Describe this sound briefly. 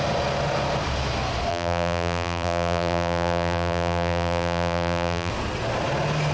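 A six-wheel-drive off-road trial truck's engine labouring on a steep climb.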